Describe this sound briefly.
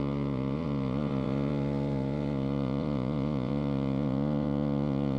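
2014 Honda Grom's 125 cc single-cylinder four-stroke engine on a full-throttle top-speed run.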